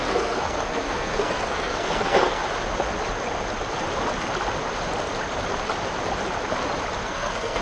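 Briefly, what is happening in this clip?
Flood-swollen river running fast: a steady rushing of muddy water around a person wading waist-deep.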